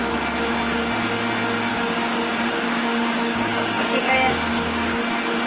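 Electric mixer whisking egg whites with sugar into meringue, a steady motor whir with the whisk churning in the bowl; it switches off just before the end.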